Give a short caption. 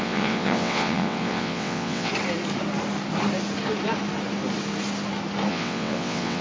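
Electric drive motor of a stainless-steel retractable folding gate running with a steady hum as the gate folds up.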